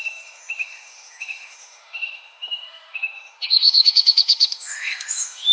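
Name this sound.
bird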